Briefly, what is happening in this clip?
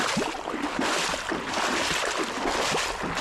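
Shallow water splashing and sloshing in many short, irregular splashes as a wading man grips a hooked fish by its gill.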